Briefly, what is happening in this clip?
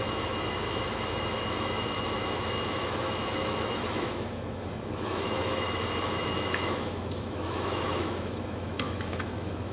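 A machine with an electric motor running steadily: a strong low hum under a rushing noise, with a faint high whine that comes and goes several times.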